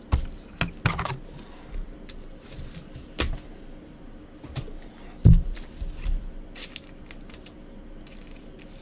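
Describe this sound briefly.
Trading cards and pack wrappers being handled: scattered crinkles, taps and clicks as a pack is torn open and cards are shuffled.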